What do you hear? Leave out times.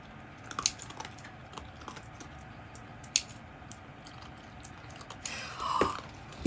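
Plier-type dog nail clippers snipping a puppy's claws.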